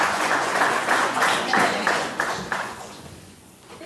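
A small congregation applauding in a church hall, the claps falling into a loose rhythm of about three a second and dying away about three seconds in.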